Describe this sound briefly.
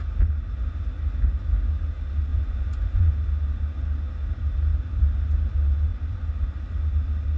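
Steady low rumble in a Boeing 747's cockpit as the airliner rolls along the runway after landing.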